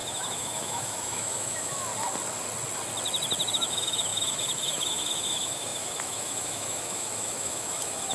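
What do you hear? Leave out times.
Insects calling: a steady high trill.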